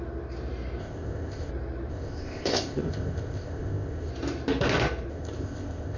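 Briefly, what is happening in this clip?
Metal tongs knocking against a stainless steel mixing bowl while picking up sauce-coated chicken wings.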